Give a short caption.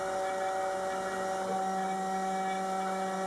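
Desktop CNC engraver with a 775 DC spindle motor milling a wooden block: a steady machine hum and whine of several even tones, changing only slightly as the cut goes on.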